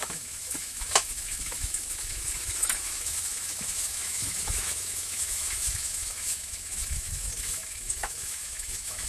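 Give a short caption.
Anchovy sambal sizzling in oil in a wok on a gas stove.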